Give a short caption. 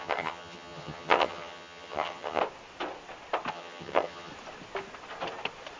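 Large raindrops dripping from overhanging trees onto a car roof, heard from inside the car as irregular taps of varying strength.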